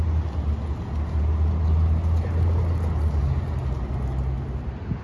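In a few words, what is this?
vehicle engine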